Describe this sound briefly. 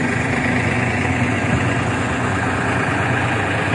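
Pneumatic jackhammer fed by a tractor-driven air compressor, breaking rock in a well shaft.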